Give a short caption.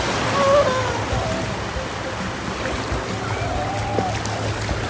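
Small waves washing in over the sand at the water's edge, a steady rushing wash with wind on the microphone.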